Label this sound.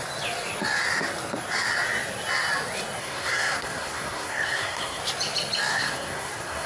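crow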